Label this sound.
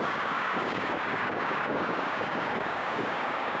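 traffic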